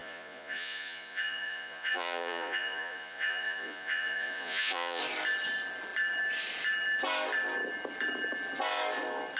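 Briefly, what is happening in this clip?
Freight cars rolling on steel rails with steel wheels squealing.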